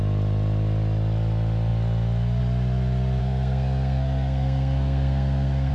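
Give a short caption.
Mahindra Mojo's 295 cc single-cylinder engine revved hard and held high in a stationary burnout, the rear tyre spinning on the asphalt.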